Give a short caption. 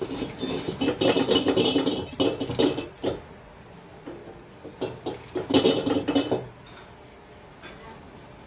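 Metal tongs gripping a wad of white towel rub and scrape oil around the inside of a hot carbon steel wok, in uneven strokes with occasional metallic clinks of the tongs against the pan: oil being spread over the surface to season the wok.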